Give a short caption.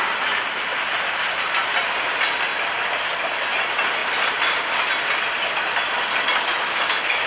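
Freight cars rolling past on steel wheels: a steady rolling noise of wheels on rail, with a few short clicks as the cars go by.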